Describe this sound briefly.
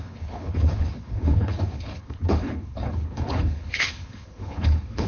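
Laundry being pulled by hand out of a front-load washer's stainless steel drum: rustling fabric and irregular knocks and bumps against the drum and door opening.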